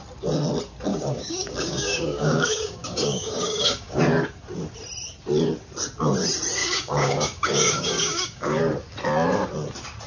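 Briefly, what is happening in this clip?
A group of piglets grunting and squealing, many short calls following one another and overlapping.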